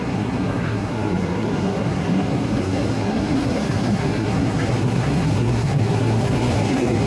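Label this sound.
train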